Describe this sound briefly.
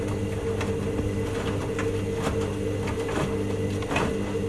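Hoover Dynamic Next front-loading washing machine in its main wash.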